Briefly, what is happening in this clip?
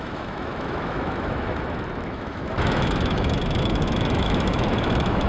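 Wind on the microphone and surf, steady throughout.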